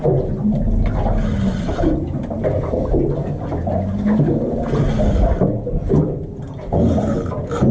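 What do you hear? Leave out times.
Spinning reel cranked under heavy load while fighting a big fish, giving rasping, rubbing noises in short repeated bouts over a steady low hum.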